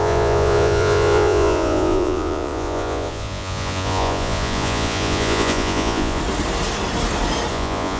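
Amtrak P42DC diesel locomotive's horn sounding one long chord that drops in pitch as it passes and stops about three seconds in. The passenger cars then rush by with wheels clicking over the rail joints, the rumble fading away.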